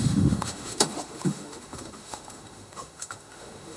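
Low rumble of wind on the microphone dying away in the first half second, then a quiet stretch of scattered small clicks and knocks, the sharpest about a second in.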